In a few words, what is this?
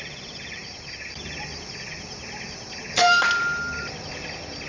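air rifle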